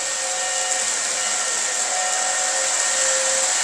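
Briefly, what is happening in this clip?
Lionel Polar Express O gauge steam train set running round its track: a steady hiss with thin whining tones, one of them pulsing.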